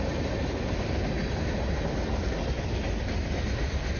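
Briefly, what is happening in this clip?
Cars of a Union Pacific manifest freight train rolling past, their steel wheels running steadily on the rails.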